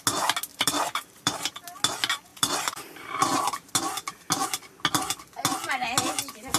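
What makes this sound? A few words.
ladle stirring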